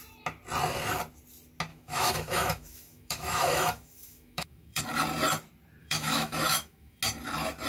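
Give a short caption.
A hand file rasping back and forth along the rusty steel blade of a pair of old handmade scissors, scraping off the rust.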